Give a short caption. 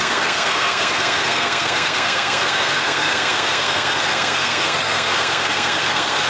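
Motor-driven rice-hulling machine running steadily, milling paddy rice: a constant, even mechanical din.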